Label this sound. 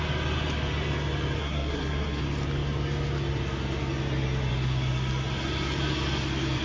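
truck engine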